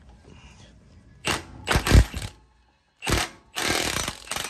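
Cordless Milwaukee impact wrench hammering in three bursts, the last about a second long, loosening the 24 mm nut on a truck driveshaft at the carrier bearing.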